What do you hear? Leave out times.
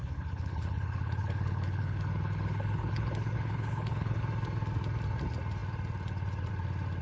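Small utility vehicle's engine running steadily while it drives, with scattered light rattles and clicks.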